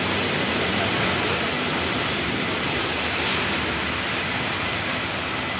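Steady running noise of a GoldenPass Line train under way: an even rumble and hiss of wheels on rail.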